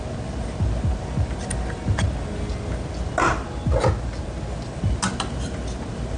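Small plastic clicks and taps as accessories are handled and fitted onto a mini LED video light. The sharpest click comes about three seconds in, another follows shortly after, and a quick double click comes about two seconds later.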